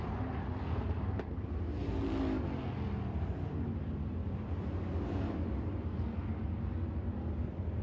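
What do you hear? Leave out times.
A field of hobby stock race cars running laps on a dirt oval, their engines loud and continuous.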